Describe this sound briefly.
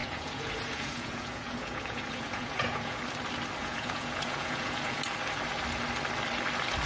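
Shrimp and petai in a thick spiced sauce simmering and sizzling in a frying pan while being stirred with a spatula.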